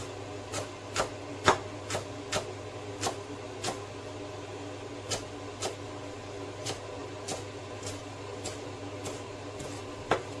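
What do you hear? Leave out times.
Chinese cleaver chopping green onions on a round wooden chopping board.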